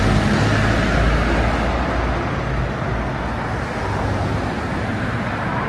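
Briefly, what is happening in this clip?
City street traffic.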